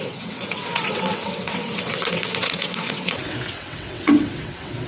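Small ready-made puris deep-frying in hot oil: a steady sizzle with scattered crackles, thickest two to three seconds in.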